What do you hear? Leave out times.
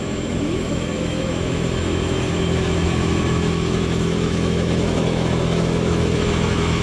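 A motor vehicle engine running steadily.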